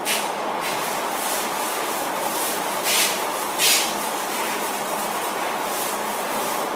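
Blackboard duster wiping chalk off a blackboard: a series of short rubbing swishes, the loudest about three and three and a half seconds in, over a steady faint hiss.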